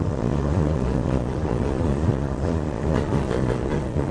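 New York subway car of the #7 Flushing Line train running along elevated track, heard from inside the rear car: a steady rumble of wheels on rail. In the second half a quick run of clicks comes as the wheels pass over rail joints and switches.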